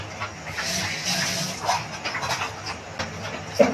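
A dog panting, loudest about a second in.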